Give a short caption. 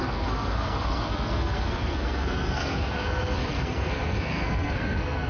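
Steady city traffic: a low rumble of passing vehicles.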